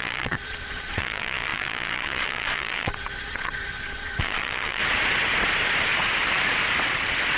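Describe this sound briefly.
Steady radio static hiss on an open air-to-ground voice channel of 1962 Mercury spacecraft radio, with no one transmitting.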